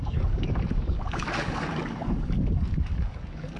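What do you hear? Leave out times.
Shallow water sloshing and splashing against shoreline rocks as a snook is eased back into the water by hand, with wind rumbling on the microphone.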